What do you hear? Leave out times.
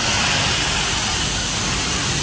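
A steady hiss with a low rumble beneath it.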